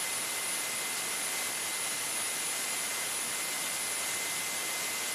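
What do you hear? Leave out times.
Garrett GTCP85 aircraft auxiliary power unit, a small gas turbine, running at steady speed: a loud even rushing noise with steady high whistling tones.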